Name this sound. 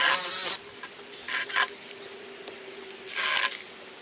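power tool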